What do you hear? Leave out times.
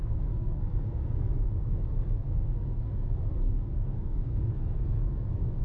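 Car cabin noise while driving: a steady low rumble of tyres, engine and wind on the road.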